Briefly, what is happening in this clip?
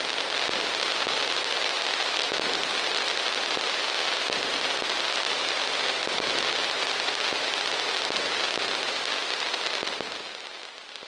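Surface noise of an old recording.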